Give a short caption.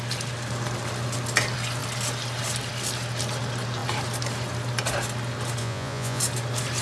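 A spatula stirring and breaking up browning ground beef with onions and green bell peppers in a skillet, with scattered scrapes and clicks of the spatula against the pan. A steady low hum runs underneath.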